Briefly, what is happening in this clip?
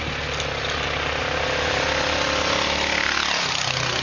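Motorcycle engine running under a loud rushing hiss.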